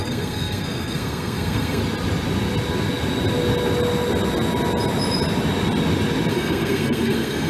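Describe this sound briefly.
Train passing along the line.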